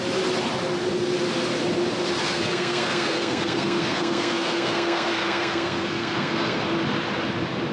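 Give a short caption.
Jet engines of a heavy airliner.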